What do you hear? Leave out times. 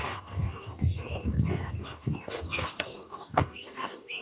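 Several small birds chirping and twittering, with the low, regular thuds of footsteps of someone walking along a path beneath them.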